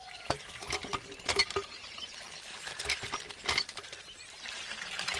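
A miniature hand pump being worked, its stream of water pattering steadily into a small pool, with sharp clicks from the pump mechanism at uneven intervals about once a second.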